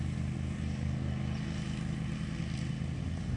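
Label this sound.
lawn mower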